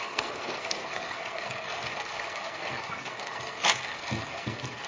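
Steady fine patter of water drops from a Kelvin's thunderstorm water dropper falling through foil-covered rings into foil pans of water, with one sharper click about three and a half seconds in.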